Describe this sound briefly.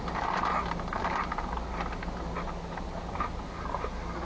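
Crunchy Cheetos being chewed, with the snack bag crinkling as a hand reaches into it: scattered short crunches and rustles.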